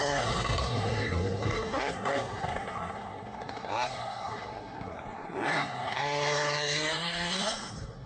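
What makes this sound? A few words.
RC car engine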